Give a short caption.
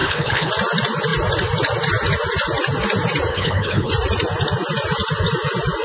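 Steady rushing noise over open water, with uneven low buffeting of wind on the microphone and a rumbling that may include the running engine of the boat being filmed from.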